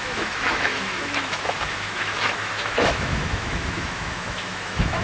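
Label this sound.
car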